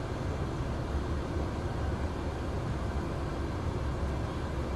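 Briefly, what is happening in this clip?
Steady low rumble of a vehicle in motion, heard from on board: engine and road noise with traffic around, no breaks or distinct events.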